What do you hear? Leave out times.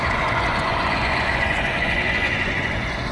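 HO scale model freight train running along the track.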